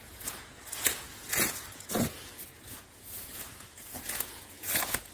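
Footsteps crunching through dry leaf litter and twigs on a forest floor, an uneven crackle at walking pace.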